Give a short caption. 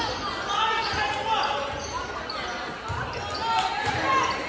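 A basketball bouncing on a hardwood gym floor during live play, with spectators and players talking and calling out throughout, all echoing in a large gym.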